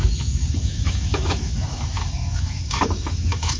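Scattered light knocks and clicks, irregular, as a plastic engine cooling fan blade on its fan clutch is handled and fitted back into place, over a steady low rumble.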